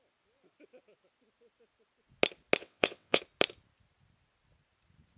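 Five rapid pistol shots in just over a second, each a sharp crack.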